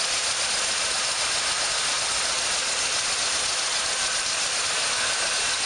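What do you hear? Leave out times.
BABY MK8 cigarette making machine running at speed: a loud, even hiss with a thin steady high tone above it.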